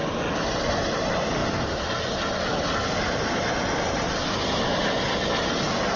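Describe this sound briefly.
Rescue helicopter hovering, heard from on board: steady, loud rotor and turbine noise with a slowly wavering, sweeping hiss in the upper range.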